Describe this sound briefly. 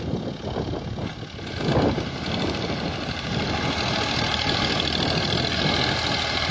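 Fiat 480 tractor's diesel engine running steadily under load as it pulls a tillage implement across the field.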